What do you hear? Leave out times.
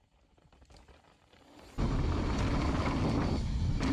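Mountain bike riding down a dirt trail, heard from a camera on the bike or rider as a steady rushing noise of wind and tyres on dirt. It comes in several cut-together pieces.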